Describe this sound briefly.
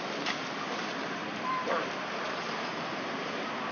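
Steady hiss of forest background noise, with a few short chirps and sharp clicks scattered through it.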